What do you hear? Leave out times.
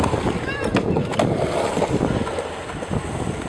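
Skateboard wheels rolling on the concrete of a skatepark bowl in a steady rumble, with a few sharp clacks of the board.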